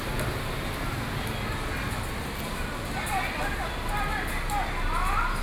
Jianguo Rd., Jungli City, Taoyuan County - Selling sound
Selling sound, Traffic noise, Sony PCM D50 + Soundman OKM II